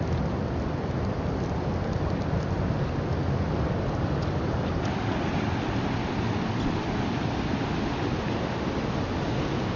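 Stream water rushing over rapids and small cascades, a steady noise that grows slightly brighter about halfway through.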